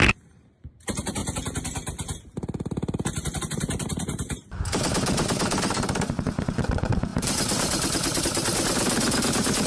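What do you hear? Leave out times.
Automatic weapons firing in long, rapid bursts of sustained fire, with a few short breaks.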